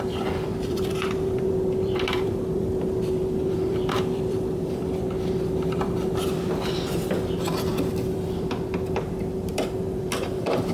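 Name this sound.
screwdriver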